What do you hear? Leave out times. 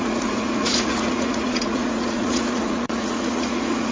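Egg-coated sausage slices sizzling gently in oil in a frying pan, over a steady electrical hum. Light clicks and taps of wooden chopsticks and a plastic spatula against the pan as the slices are turned.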